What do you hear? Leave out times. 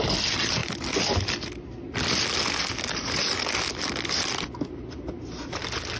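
Clear plastic bags crinkling and rustling as they are handled, in irregular crackles.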